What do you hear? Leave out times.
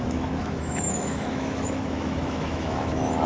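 Boat's outboard engine running at low idle while the boat is eased onto its trailer at the ramp, a steady low hum.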